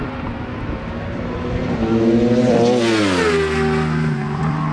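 A racing motorcycle passes at high speed: its engine note swells and then drops sharply in pitch as it goes by, about halfway through. A steadier engine drone runs underneath.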